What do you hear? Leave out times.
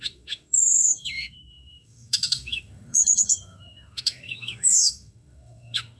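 Caged male Cyornis blue flycatcher (tledekan) singing: a long run of short, quick, high-pitched phrases separated by brief pauses, over a steady low background rumble.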